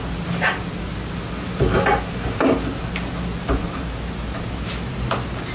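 A pencil scratching in several short, faint strokes along the blade of a combination square on a wooden board, drawing lines to check whether the square is true.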